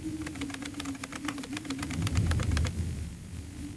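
A quick, irregular run of sharp clicks, about eight a second, starting about half a second in and stopping about three seconds in, over a steady low humming tone that wavers slightly in pitch.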